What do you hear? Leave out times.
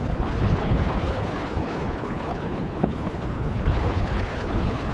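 Rain-swollen mountain river rushing over rocks in white-water rapids, a steady, dense rush of water.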